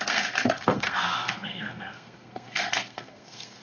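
Small hard objects clattering and clinking as someone rummages through a container, searching for a tape measure. There is a dense run of clatter in the first second and another short clatter about three seconds in.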